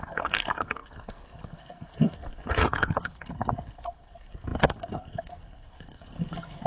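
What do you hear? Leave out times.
Water sounds heard from a spearfishing dive: gurgling and sloshing over a low rumble.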